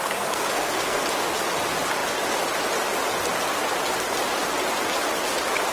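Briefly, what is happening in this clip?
Steady heavy rain, a dense even hiss.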